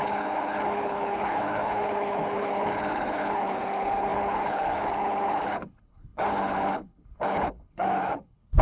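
An RC boat's small electric motor whines steadily. Near the end it cuts out and comes back on four times in quick succession, as the throttle is let off and pushed again while the boat fights a hooked fish.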